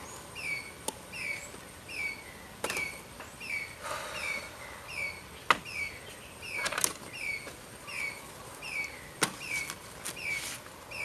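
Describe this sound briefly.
A stick tamping pork filling down into a bamboo tube, giving scattered knocks.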